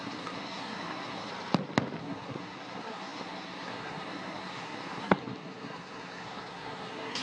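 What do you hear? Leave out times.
Aerial fireworks bursting at a distance.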